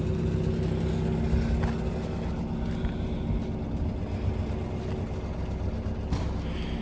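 Mazda 1800's engine idling steadily with an even hum; the pitch changes shortly before the end.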